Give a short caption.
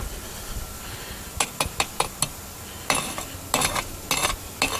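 Chipping hammer knocking slag off a fresh stick weld on thin angle iron, a dozen or so sharp clicks at irregular spacing.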